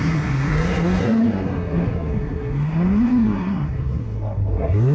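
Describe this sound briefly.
Ski-Doo Summit 850 two-stroke snowmobile engine revving up and down again and again as the sled is driven through deep powder.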